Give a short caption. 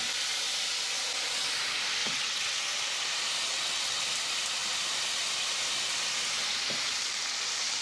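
Thinly sliced, marinated flank steak hitting hot olive oil in a frying pan and sizzling loudly and steadily.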